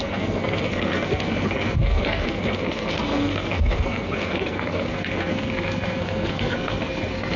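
Chicken in chilli sauce bubbling and sizzling in a wide pan on the stove, a steady hiss with many small pops. Two short low thumps come in the first half.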